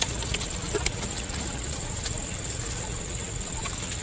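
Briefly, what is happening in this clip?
Steady outdoor background by the sea: a low rumble, a constant high thin whine, and scattered light clicks and taps.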